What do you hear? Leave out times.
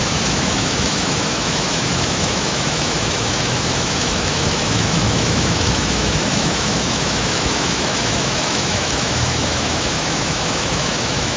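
Heavy tropical downpour hissing steadily on the road and pavement.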